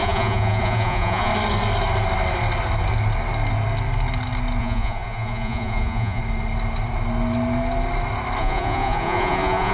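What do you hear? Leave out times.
Ferrari 458 Challenge's V8 engine heard from inside the cockpit at racing speed. It revs up in steps through several gears.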